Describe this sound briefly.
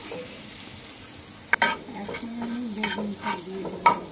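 Food frying in oil in a nonstick frying pan, sizzling, while a metal spatula stirs and scrapes against the pan again and again; the pan holds chillies and aromatics, and later brinjal slices with egg. The sizzle swells louder in places.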